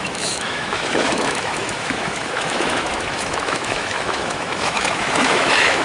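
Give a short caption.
Sea water washing against the shore.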